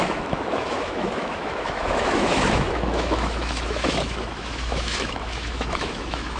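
Rushing river water with irregular splashes as someone wades through the current. A low rumble of wind on the microphone comes in about two seconds in.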